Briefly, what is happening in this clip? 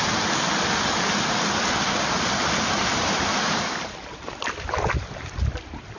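Small waterfall pouring into a gorge pool: a loud, steady rush of falling water.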